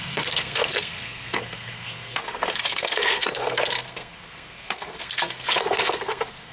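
Dry, brittle hardwood branches crackling and rattling against each other as they are handled on a wooden block. Three sharp, loud cracks stand out, the snap or strike of the dry wood.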